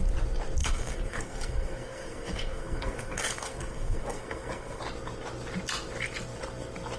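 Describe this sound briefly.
Close-miked eating sounds: chewing a jalapeño cheddar sausage in a bun.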